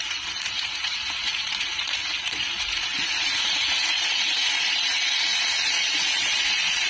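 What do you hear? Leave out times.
Chicken pieces sizzling in a wok in their own rendered fat, with soy sauce just poured over them.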